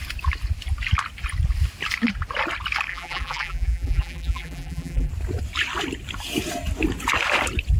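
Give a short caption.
Irregular splashing and sloshing of shallow muddy water being worked by hand.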